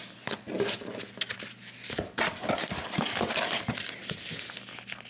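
Trading cards and packaging being handled by hand: irregular light clicks and rustles of card stock, with some crinkling.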